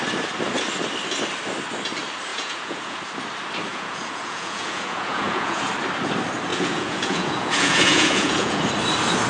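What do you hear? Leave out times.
Freight cars of a long mixed freight train rolling past, their steel wheels clattering steadily over the rails, with a faint high wheel squeal coming and going.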